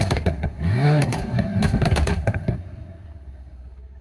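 Car engine revved up and down with a rapid crackle of pops on the overrun, then falling back to a low steady idle about two and a half seconds in.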